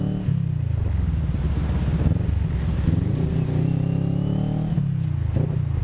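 Motorcycle engine running on the road, its pitch falling, climbing and falling again as the throttle changes.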